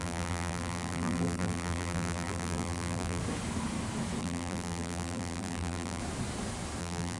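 Steam locomotive standing with a steady hiss of escaping steam.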